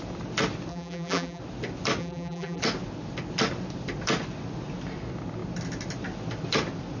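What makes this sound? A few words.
model engine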